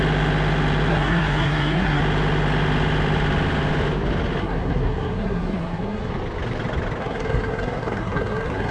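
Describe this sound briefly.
Kubota L2650's three-cylinder diesel engine chugging steadily as the tractor drives along in fourth gear.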